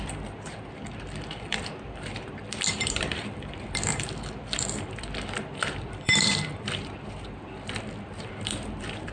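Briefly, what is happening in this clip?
Glossy slime being squeezed and stretched by hand: irregular sticky clicks and pops.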